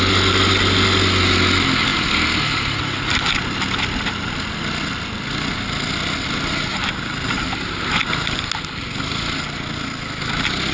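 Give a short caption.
Ice go-kart engine running under way, heard from the driver's seat, its note shifting as the kart accelerates and lets off, with a steady hiss behind it. Several sharp knocks sound now and then.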